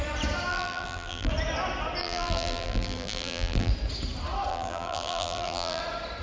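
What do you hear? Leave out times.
Sounds of a basketball game in a large gym hall: a basketball bouncing on the wooden floor, mixed with players' and onlookers' voices that echo around the hall.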